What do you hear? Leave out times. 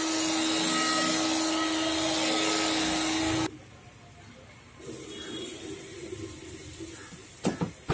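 Electric rotary car polisher with a buffing pad running steadily against car body paint while compounding it, a constant motor hum with a whir.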